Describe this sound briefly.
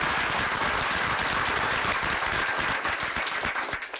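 Audience applauding: a few scattered claps.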